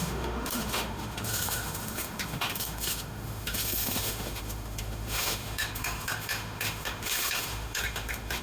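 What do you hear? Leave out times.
Bricklayers' steel trowels scraping mortar and tapping on bricks.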